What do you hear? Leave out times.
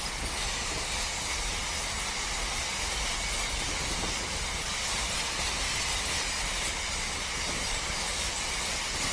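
Container train of flat wagons running through at speed behind a WAG-12B electric locomotive.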